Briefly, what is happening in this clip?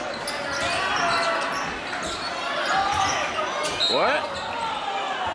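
Basketball dribbling on a hardwood gym floor during live play, amid crowd chatter and shouts echoing in a large gym.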